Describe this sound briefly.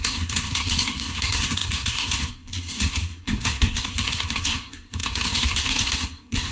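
Groma Kolibri portable manual typewriter being typed on at a fast, steady pace: a dense clatter of keystrokes broken by short pauses.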